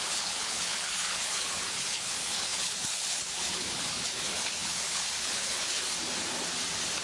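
Self-serve car wash high-pressure spray wand hissing steadily as the water jet hits the car's bodywork, a little louder near the end.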